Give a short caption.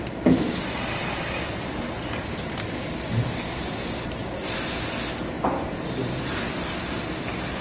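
Airbrush spraying paint onto a small resin model part.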